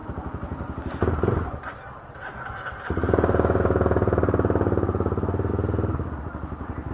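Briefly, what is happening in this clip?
Honda CB300's single-cylinder engine idling with a steady pulsing beat.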